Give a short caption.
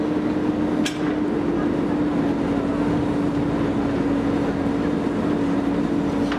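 JCB 3DX backhoe loader's diesel engine running at a steady speed while the backhoe arm digs soil, with scattered clanks and knocks from the bucket and arm.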